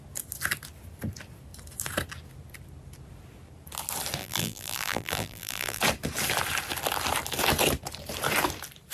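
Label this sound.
slime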